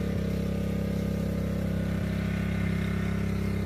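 Small engine of an orchard power sprayer running steadily at an even speed, driving the spray pump.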